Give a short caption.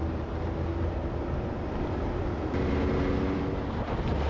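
Side-by-side off-road vehicle's engine running as it drives, its pitch shifting a little with the throttle over a heavy low rumble.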